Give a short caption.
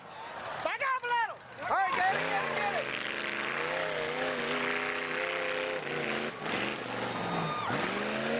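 Rock-crawler buggy's engine revving hard over and over, its pitch rising and falling, as it climbs a steep rocky hill.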